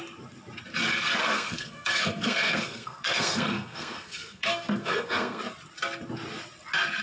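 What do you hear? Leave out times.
Metal spatula scraping and knocking against the inside of a large aluminium pot while stirring a potful of biryani rice, in irregular strokes.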